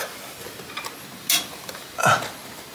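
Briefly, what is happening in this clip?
Hand tool striking and scraping rubble stone, chipping out a wall pocket for a floor joist.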